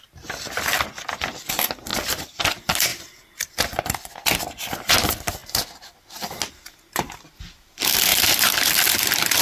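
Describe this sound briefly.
Paper rustling in short spells as a model-kit instruction booklet is handled.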